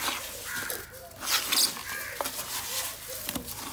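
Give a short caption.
A hand squeezing and kneading wet, crumbly soil in a plastic bucket: irregular squelching and crackling.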